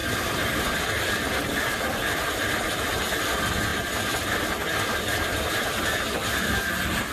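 Argo Conquest 8x8 amphibious ATV driving along a dirt track: its engine and drivetrain run steadily, a low rumble under a steady high whine. A low thump comes just after the start and another near the end.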